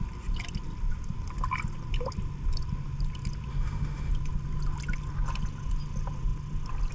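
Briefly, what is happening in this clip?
Water sloshing and lapping around an angler wading in a pond, with a steady low rumble and many small scattered splashes and drips as he handles his catch over a floating bucket.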